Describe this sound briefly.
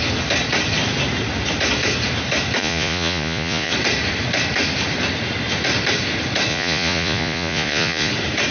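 Pakistan Railways Green Line passenger train passing close by at about 45 km/h. First the diesel locomotive's low rumble builds, with a steady pitched note as it draws near.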